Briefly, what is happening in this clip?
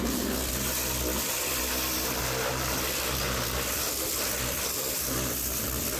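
Electric high-pressure plunger-pump car washer running, its motor and pump humming steadily under the hiss of the water jet.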